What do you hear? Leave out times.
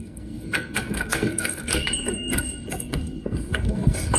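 Rapid clicks and rattles of a door handle and lock being worked to open the door.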